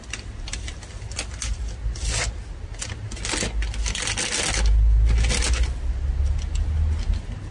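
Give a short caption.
Thin incense sticks rustling and clicking against each other as they are counted out by hand, in short dry swishes and light taps at irregular intervals.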